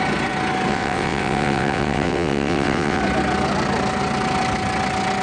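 Turbocharged diesel tractor engine idling steadily, with a steady whine over the rumble.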